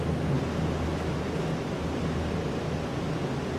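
Steady hiss with a low, even hum underneath: room tone of a lecture room.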